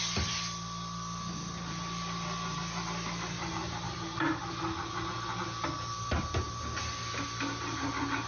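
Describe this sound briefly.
Steady electric motor hum with a thin high whine over it, broken a few times by sharp clicks and knocks.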